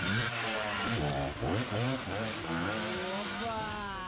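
Dirt bike engine revving up and down under hard riding, the pitch rising and falling repeatedly and climbing steadily near the end.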